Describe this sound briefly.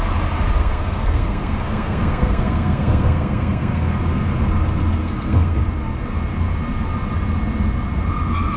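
Hankai Tramway streetcar running along the track with a steady low rumble.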